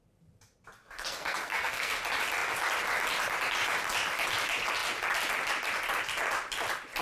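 Audience applauding: a few scattered claps about half a second in, then full applause from about a second and a half that dies away near the end.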